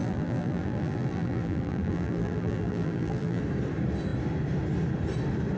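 Coal train's open hopper cars rolling past: a steady rumble of steel wheels on rail, with a faint high wheel squeal.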